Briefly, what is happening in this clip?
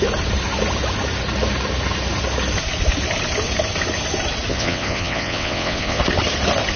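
A steady, high-pitched drone of forest insects, with water trickling and a few light knocks and rustles.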